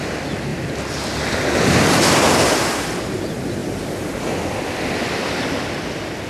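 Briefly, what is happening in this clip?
Sea waves breaking on a beach: a steady wash of surf.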